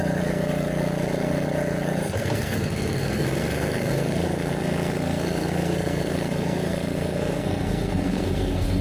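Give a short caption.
Engine of a DR pull-behind field and brush mower running steadily with its blades turning and cutting grass, showing that the blade drive works again after a new belt and idler pulley.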